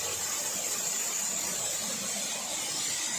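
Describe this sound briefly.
Small waterfall cascading over rocks into a hot-spring stream: a steady rushing, splashing hiss of water.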